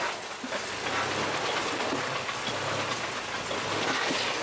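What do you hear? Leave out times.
4x4 vehicle driving over a rough off-road track: a steady low engine hum under constant rattling and knocking of the body and suspension.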